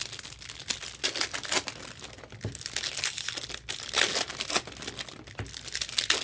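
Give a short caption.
Foil wrappers of 2024 Bowman Chrome Mega Box card packs crinkling and tearing as they are ripped open by hand, again and again in spells of rustling.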